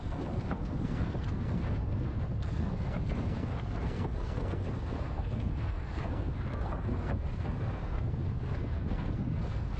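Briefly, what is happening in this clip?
Wind buffeting the microphone of a camera on an RS600 sailing dinghy's foredeck, over water rushing and splashing along the hull as the boat sails upwind.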